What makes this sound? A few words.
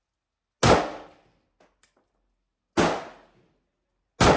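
rifle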